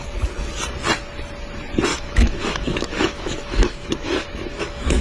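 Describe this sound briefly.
Shaved ice dusted with matcha powder being bitten and chewed up close, with dense, irregular crunching, while a spoon scrapes and scoops through the ice in the dish.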